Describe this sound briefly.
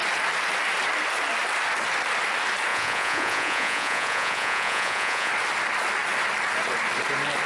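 Audience applauding steadily: dense, even clapping that starts just before and holds at a constant level.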